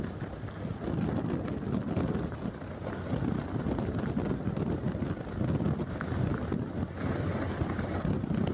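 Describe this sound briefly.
Wind buffeting the microphone over a motorcycle engine running steadily at road speed.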